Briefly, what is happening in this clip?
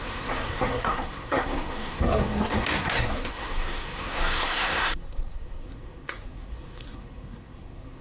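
An interior door handled and opened.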